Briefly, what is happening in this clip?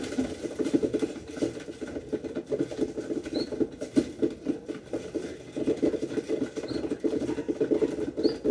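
Birds pecking seed in a cardboard box feeder: a dense, continuous run of rapid small taps on cardboard, with a few short high peeps now and then.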